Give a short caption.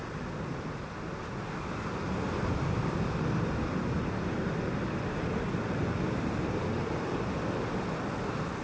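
Ocean surf breaking and washing over a reef, with some wind. It swells and eases in slow surges, dipping briefly a few times.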